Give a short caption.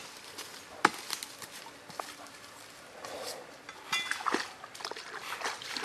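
A plucked whole chicken being washed by hand in a shallow stream: irregular splashes and sloshing as it is dunked and rubbed in the water, over the stream's steady trickle.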